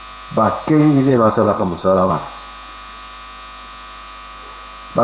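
A man's voice speaks a short phrase about half a second in and starts again near the end. A steady low electrical hum fills the pauses between.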